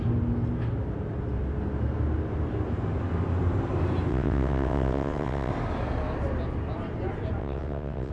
neoscenes: in front of the Drunken Lass
Prescott, AZ, USA, 1 July 2011